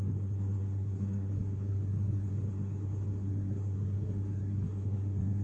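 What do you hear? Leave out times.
Cabin drone of an ATR 42-500's Pratt & Whitney PW127 turboprop engines and propellers at climb power, heard from a seat beside the propeller: a loud, steady low hum with a strong deep tone.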